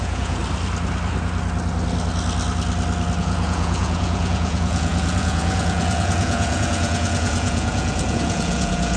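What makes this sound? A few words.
diesel locomotive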